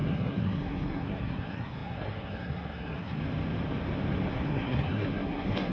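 Large modern Fendt tractor's diesel engine running at close range, a steady deep rumble. Two short clicks come near the end.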